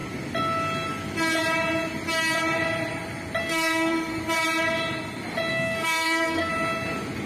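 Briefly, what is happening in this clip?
Diesel locomotive's multi-tone air horn sounding a rapid series of about eight short blasts, the warning for a level crossing as the train approaches.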